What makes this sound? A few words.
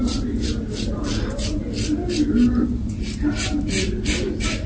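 safety razor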